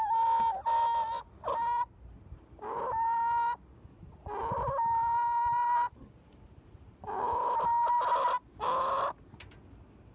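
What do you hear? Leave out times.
Backyard hens, a Barred Rock among them, squawking loudly and insistently over and over.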